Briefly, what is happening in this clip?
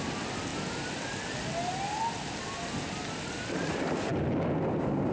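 Heavy thunderstorm rain pouring steadily.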